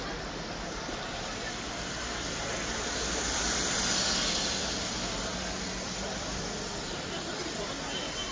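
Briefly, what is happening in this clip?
Busy street ambience.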